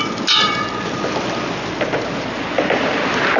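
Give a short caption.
Steady rushing outdoor background noise over open water.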